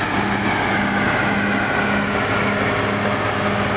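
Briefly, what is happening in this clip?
CAT D6R XL bulldozer's diesel engine running steadily under load as it pushes earth.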